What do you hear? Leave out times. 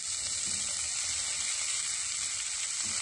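Chopped amaranth greens (data shaag) and green chillies sizzling in hot mustard oil in a kadai as they are stirred.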